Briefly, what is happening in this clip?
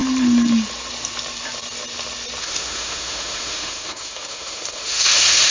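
Flour-coated chicken wings deep-frying in hot oil in a stainless steel pot.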